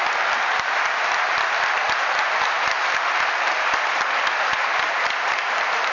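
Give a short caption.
Large stadium crowd applauding steadily, dense clapping from many hands.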